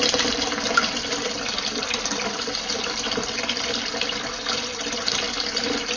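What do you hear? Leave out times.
Water pouring steadily into a half-full sink.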